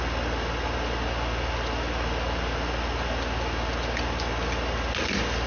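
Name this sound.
glue gun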